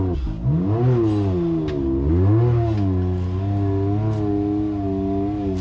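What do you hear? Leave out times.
Side-by-side UTV engine revving up and down over and over under heavy throttle as it works up an off-road obstacle, with the revs dropping sharply several times when the throttle is lifted.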